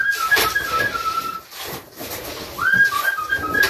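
A person whistling twice, each whistle sliding up and then held with a wavering pitch: a fancier's whistle to call homing pigeons down to the loft.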